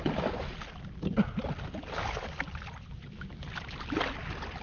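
Water splashing and sloshing beside a kayak as a hooked fish is played at the surface and scooped into a landing net, in irregular splashes.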